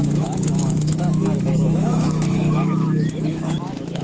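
Several people shouting and calling at once, the cries that handlers use to bring a racing pigeon down to the kolong, over a steady low mechanical hum. The hum drops away abruptly near the end.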